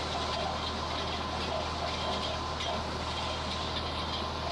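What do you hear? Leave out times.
Tractor engine running steadily while its mounted rotary broom brushes across a gravel road bed, a continuous scratchy sweeping over the engine's low hum.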